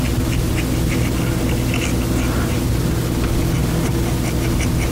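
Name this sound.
ball bearing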